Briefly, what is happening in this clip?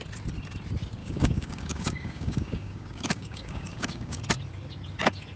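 Scattered small plastic clicks and knocks as an HID xenon headlight bulb is twisted and worked out of its socket in the headlight housing by hand, over a faint low hum.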